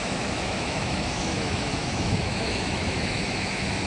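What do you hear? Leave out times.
Ocean surf washing steadily onto a sandy beach, with wind buffeting the microphone.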